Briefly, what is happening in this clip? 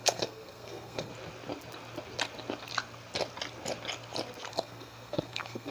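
Close-miked chewing of bangus (milkfish): many small wet mouth clicks and light crunches, scattered irregularly.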